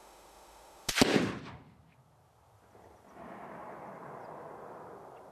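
A single rifle shot from a Savage Axis bolt-action in .270 Winchester about a second in, with a short echo trailing off. A steady hiss follows for the last few seconds.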